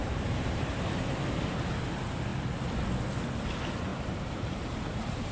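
Rough sea surf washing and breaking against the rocks, a steady noisy wash, with wind buffeting the microphone and adding a low rumble.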